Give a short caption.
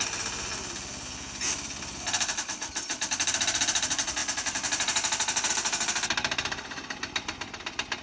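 Small 6 hp single-cylinder air-cooled diesel engine on a Sears garden tractor running with a rapid, hard knocking beat, getting louder and quieter by turns as the tractor plows snow.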